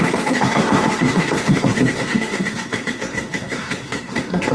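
Spinning prize wheel's pegs clicking in rapid succession, the ticks slowing steadily as the wheel loses speed.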